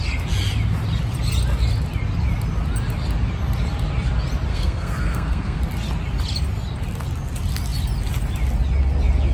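Birds chirping in short, scattered calls with a few brief whistled glides, over a low steady rumble.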